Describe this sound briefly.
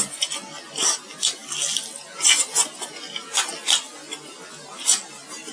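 Close-miked eating sounds: lips smacking and sucking meat off a stewed pork rib bone, heard as irregular sharp wet clicks and smacks.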